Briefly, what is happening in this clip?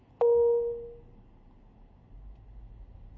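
A single loud ding.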